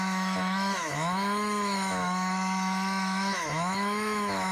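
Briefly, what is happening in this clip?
Husqvarna 365 two-stroke chainsaw at full throttle, ripping lengthwise through a mahogany log.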